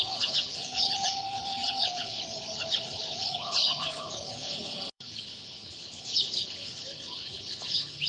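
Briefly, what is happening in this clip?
Small birds chirping continuously, many short high calls overlapping, with a faint wavering tone underneath.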